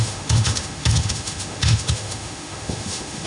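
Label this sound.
ink pad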